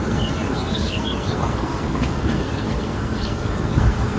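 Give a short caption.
Open-field ambience.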